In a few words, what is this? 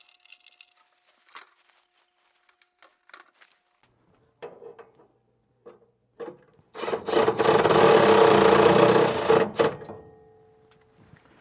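cordless drill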